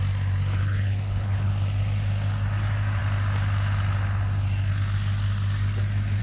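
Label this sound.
engine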